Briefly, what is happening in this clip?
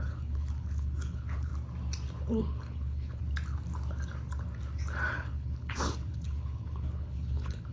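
A person chewing and biting fried chicken wings coated in sauce, with scattered short smacks and clicks of mouth and fingers, over a steady low hum.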